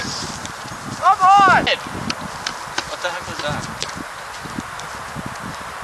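A soccer ball kicked, a single sharp thud just after the start, followed a little over a second in by a short rising-and-falling vocal cry. Another lone sharp knock comes about four seconds in, against faint open-air hiss.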